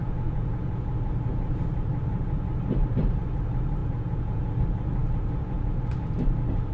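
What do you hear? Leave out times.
Onboard running sound of a JR East KiHa 110 diesel railcar: its Niigata DMF13HZA turbo diesel engine runs steadily over a continuous rumble.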